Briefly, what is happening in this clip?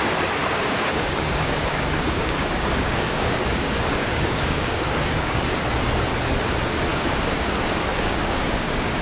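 A creek running in a steady rush of water noise.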